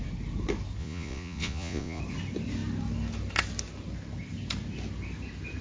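A person chewing a mouthful of food close to the microphone, with a few short sharp mouth clicks and smacks over a low steady background rumble.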